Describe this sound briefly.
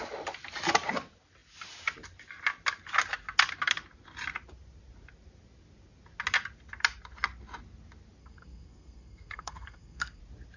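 Die-cast metal model cars being handled in a cardboard box, giving scattered small clicks and clacks as they are picked up and their opening doors are moved.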